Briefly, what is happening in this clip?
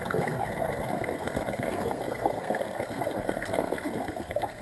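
Scuba regulator exhaust bubbles from the filming diver's own breathing underwater.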